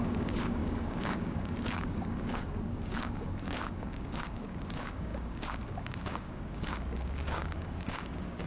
cologne, stadtgarten, sbahn haltestelle - station walk
short walk along the stracks and down the station, late evening
September 2011